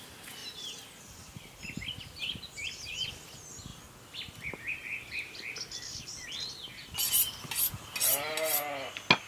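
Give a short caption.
Small birds chirping throughout.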